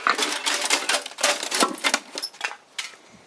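Rapid clattering and rattling of thin sheet metal as a smashed toaster and stereo casing are handled and set down. The clatter dies away about two and a half seconds in.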